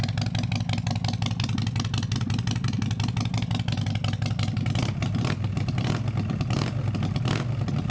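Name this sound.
motorcycle engine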